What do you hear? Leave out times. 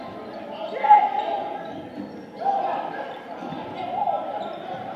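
Dodgeball play in a gymnasium: players call out and chatter, and no-sting dodgeballs smack into players, the floor and walls.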